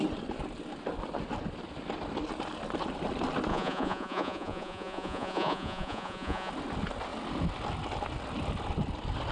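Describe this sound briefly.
Mountain bike rolling along a dirt trail: steady tyre and trail noise with rattles and sharp knocks over bumps, and wind rumbling on the microphone.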